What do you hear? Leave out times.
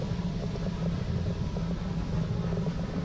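City street traffic: a steady low engine hum from cars at the curb, over an even hiss.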